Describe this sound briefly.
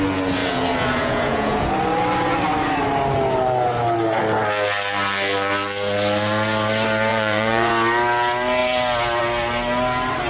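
MotoGP racing motorcycle engines at race pace, the Aprilia RS-GP's big-bang V4 among them. The pitch climbs through the gears and drops on downshifts again and again as bikes pass.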